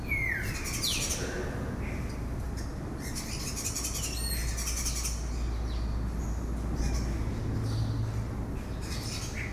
Soundscapes > Nature
Starlings chattering in a metal shed
A field recording of starlings singing in a metal-framed open-walled building. Recorded in Fort Walton Beach, Florida on 17th September 2010 on an Edirol R-09 field recorder.
chattering, shed, bird, reverb, starlings, wildlife, singing, nature